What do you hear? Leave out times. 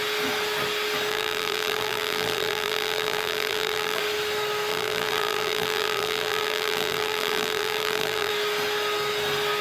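Handheld electric mixer running steadily at one speed, its beaters whipping cream-cheese frosting in a glass bowl.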